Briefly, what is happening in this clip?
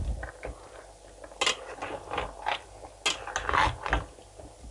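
Metal slotted turner stirring and turning chicken pieces in a steel pan of thick sauce: irregular wet squelches and scrapes.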